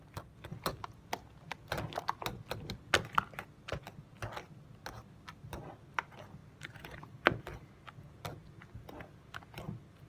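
Wire whisk stirring a thick cheesecake batter in a bowl, its wires clicking and tapping irregularly against the bowl, a few clicks a second.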